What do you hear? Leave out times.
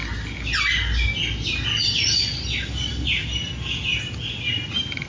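Caged Alexandrine parakeet giving soft, quick chirps.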